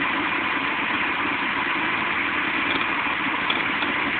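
Steady rush of heavy rain falling, an even hiss with no break, with a few faint ticks about three seconds in.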